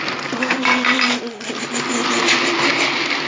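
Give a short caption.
Hornby model coal train's hopper wagons rolling along the track, their small metal wheels clicking and rattling on the rails over a steady hum.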